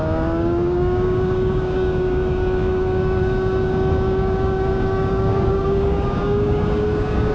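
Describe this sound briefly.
Yamaha sport motorcycle engine pulling hard at highway speed, over a steady rush of wind.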